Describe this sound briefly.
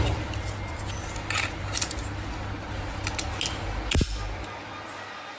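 Hard plastic clicks and handling noise as a Klarus HC5 clip light is fitted into its plastic charging case and the case lid is pressed shut.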